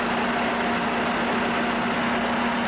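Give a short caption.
Engine running steadily at a constant speed, a continuous drone with an even hum and no changes in pitch.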